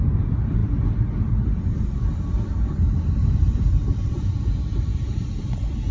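Steady low rumble of a car driving at highway speed, heard inside the cabin, with a freight train running on the track alongside. A hiss grows stronger from about one and a half seconds in.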